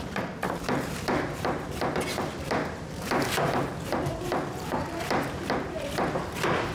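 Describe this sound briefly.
Chef's knife chopping vegetables on a plastic cutting board.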